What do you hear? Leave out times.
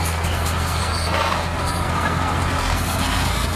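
Heavy diesel engine of earthmoving machinery running steadily.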